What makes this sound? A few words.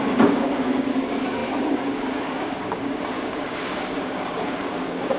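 hamburger patty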